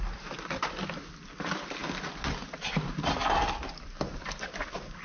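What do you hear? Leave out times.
Footsteps crunching over rubble and flaking plaster, with scattered small clicks and knocks of debris shifting underfoot.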